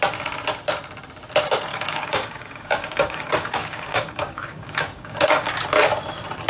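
Two Beyblade Burst spinning tops clashing in a plastic stadium: irregular sharp clicks, a few each second, bunching into a quicker run near the end.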